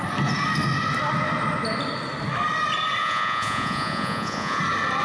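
Basketball being dribbled on a hardwood gym floor during play, with echoing bounces and players' voices in a large hall. Steady tones that change pitch in steps run underneath.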